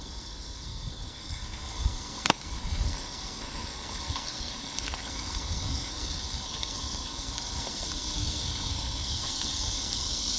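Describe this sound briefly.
Hot oil sizzling around a whole floured chicken deep-frying in a cast-iron pot-lid griddle over a wood fire, a steady hiss with scattered sharp pops.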